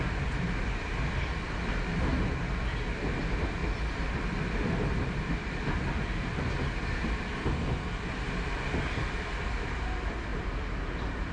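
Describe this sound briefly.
Moskva-type Moscow Metro train running at speed, heard from inside the carriage: a steady rumble of wheels on rail and running gear.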